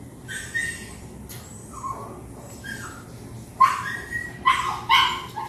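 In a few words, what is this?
dog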